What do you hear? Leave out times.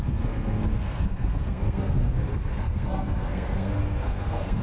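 German Shepherd howling with its head raised: long drawn-out notes, a couple of times over, some sliding upward. A steady low rumble runs underneath.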